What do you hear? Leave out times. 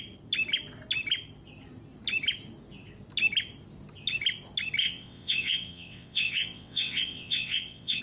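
Caged prenjak trotol singing long and loud.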